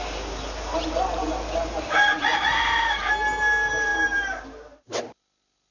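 A rooster crowing once, a single long call of about two seconds that falls away at the end, over street background noise with a low hum. A brief burst of noise follows just before the sound cuts off.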